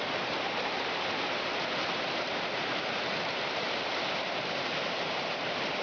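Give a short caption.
Ocean surf washing over and between coastal rocks into a rocky tide pool: a steady, dense rush of churning seawater.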